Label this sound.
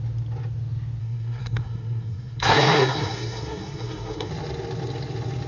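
water flow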